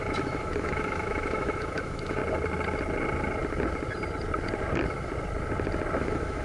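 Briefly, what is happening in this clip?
Evinrude outboard motor idling steadily as the boat trolls slowly, with a few sharp knocks.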